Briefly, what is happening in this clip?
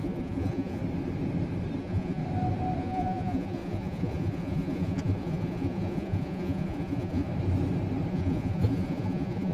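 Train of high-capacity parcel vans hauled by a WAG-9 electric locomotive crossing a steel truss bridge: a steady low rumble of wheels on the bridge, heard from afar.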